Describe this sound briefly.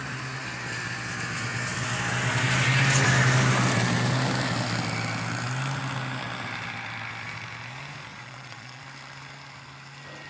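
Snowmobile engines.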